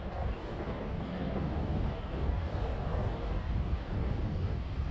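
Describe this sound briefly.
A 4x4 vehicle driving off-road: steady rumble of engine and tyres, with wind buffeting the microphone.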